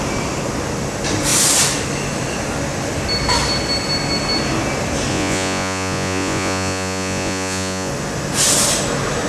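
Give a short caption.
Laser welding robot cell running with a steady mechanical hum as the robot arm moves the welding head.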